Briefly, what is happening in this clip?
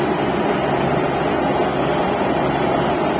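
Truck-mounted borewell drilling rig and its air compressor running loudly and steadily while drilling.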